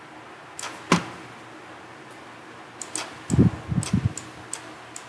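Computer mouse button clicks while drawing in a paint program: two sharper clicks about half a second in, then a run of lighter clicks about two a second, with a few low thumps in the middle.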